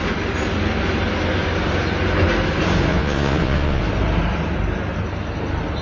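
Steady background noise over a low hum, with two soft knocks about a second apart near the middle.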